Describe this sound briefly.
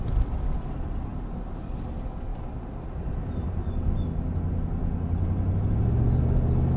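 Low engine rumble with a steady hum that shifts in pitch a few times, each time holding flat before the next step.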